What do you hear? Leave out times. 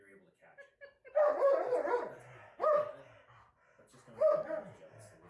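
Dog barking during rough play among a German Shorthaired Pointer and two Irish Setters.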